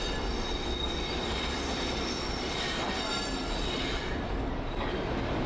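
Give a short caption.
Two coupled electric locomotives rolling past, an EF510 hauling an unpowered EF64, with a steady rumble of wheels on rail and irregular clicks over the joints and points.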